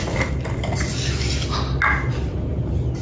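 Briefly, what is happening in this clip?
Hands mixing and rubbing a crumbly sattu filling in a steel bowl.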